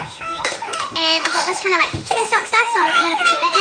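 A young child talking and vocalising in a high voice, almost without pause.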